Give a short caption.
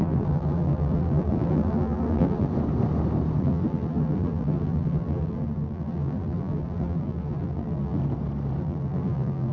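BMW R nineT's boxer twin engine running steadily at cruising speed, mixed with wind noise and the hiss of tyres on a rain-soaked road.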